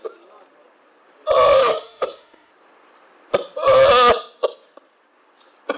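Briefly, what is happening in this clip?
A man's voice breaking into choked, sobbing bursts.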